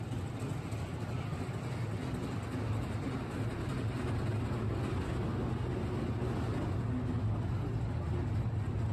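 Cavazza Diego roller coaster train rolling along its steel track, a steady low rumble that grows slowly louder.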